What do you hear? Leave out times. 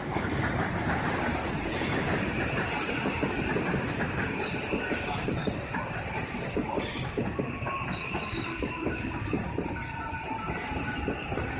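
Electric commuter train running past close by on station track, a steady rumble with the wheels clacking over rail joints and points.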